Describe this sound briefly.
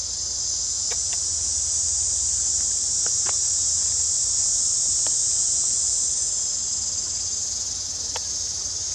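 A steady, high-pitched chorus of insects, with a few faint ticks here and there.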